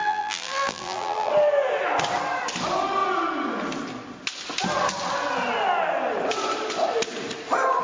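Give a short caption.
Kendo sparring: players shouting long, wavering kiai while bamboo shinai crack sharply against armour, with thuds of bare-foot stamps on the wooden floor.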